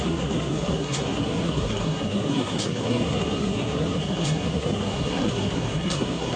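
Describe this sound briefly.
Steady cabin noise of an Airbus A320-200 in flight: jet engines and rushing airflow heard from inside the passenger cabin by a window seat.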